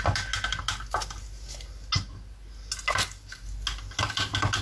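Acrylic paint being stirred in a plastic cup to thin it for pouring: scattered light clicks and taps of the stirring stick against the cup, sparse at first and coming faster near the end.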